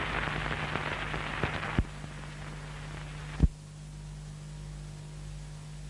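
Running noise of an old film print's soundtrack with no programme on it: steady hiss and a low hum, broken by a few sharp pops, the loudest nearly three and a half seconds in. The hiss drops a step about one and a half seconds in.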